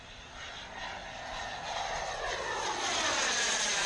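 Small gas-turbine engine of an RC J-10 model jet in flight, growing steadily louder as it makes a close pass, with a steady high whine over the rush of the exhaust.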